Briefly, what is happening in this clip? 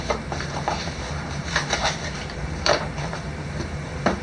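Light clicks and knocks of a plastic drone and remote controller being handled in a foam-lined case.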